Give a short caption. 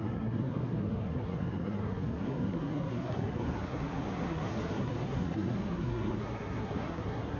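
Wind rushing over the microphone of a Sony HDR-AS15 action cam riding on a Bird of Time RC sailplane in flight: a steady, deep rush of air with no motor heard.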